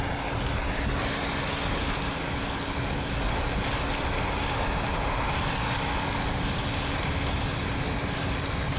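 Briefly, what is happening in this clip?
Strong wind buffeting the microphone, a steady low rumble.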